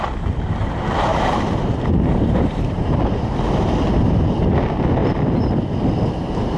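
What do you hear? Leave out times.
Wind rushing over the microphone, mixed with K2 Rictor skis scraping and carving over packed, groomed snow on a fast downhill run.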